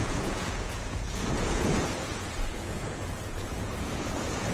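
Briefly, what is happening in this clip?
Small surf washing in and out over sand at the water's edge, with wind buffeting the microphone.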